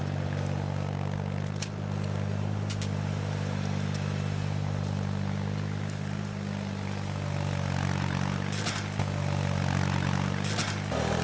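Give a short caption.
Diesel engine of a Rauptrac RT55 rubber-tracked forestry crawler running steadily as the machine works on a steep slope, with a few faint clicks.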